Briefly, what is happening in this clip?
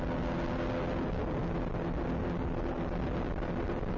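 Open-wheel race car's engine heard onboard, held at steady high revs.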